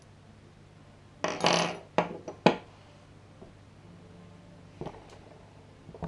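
Metal engine parts clinking and clattering on a wooden table as a disassembled pit-bike engine is handled. There is a rattling scrape about one and a half seconds in, then two sharp knocks, and a few lighter knocks near the end.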